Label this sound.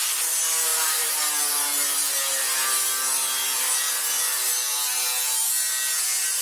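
angle grinder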